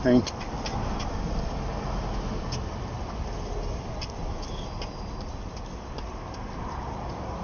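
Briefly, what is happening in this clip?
A man breathing hard, an hour into non-stop burpees with press-ups. Scattered thuds and scuffs come from his body dropping to the ground and jumping up.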